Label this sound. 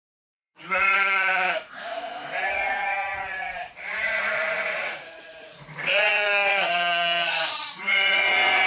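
goat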